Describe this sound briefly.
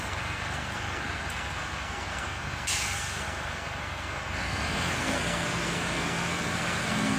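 Diesel engine of a Caterpillar tracked excavator running.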